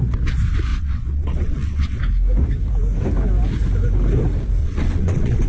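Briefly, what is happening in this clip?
Handling noise on a covered action camera: muffled rubbing and knocking against the microphone, over a steady low rumble of the boat's motor. Faint voices come through in the background.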